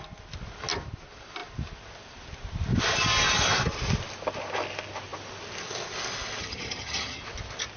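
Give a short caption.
Hand work on a sway bar bushing bracket: scattered light clicks and clinks of bolts, nuts and washers against the steel bracket, with bursts of rustling from handling and clothing.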